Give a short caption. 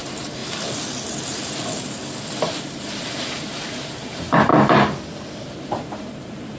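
Wooden spoon stirring thin stock in a nonstick frying pan with a faint scraping swish.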